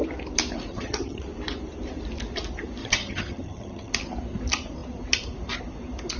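A person chewing a mouthful of stir-fried field rat close to the microphone, with many short, sharp, irregular clicks.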